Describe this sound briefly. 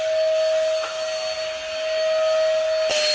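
Battery-powered cordless vacuum cleaner running on its maximum setting while vacuuming a sofa: a steady whine over rushing air.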